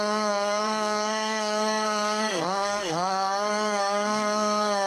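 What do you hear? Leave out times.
Two-stroke gasoline chainsaw cutting into a large tree trunk. After a rough, noisy start.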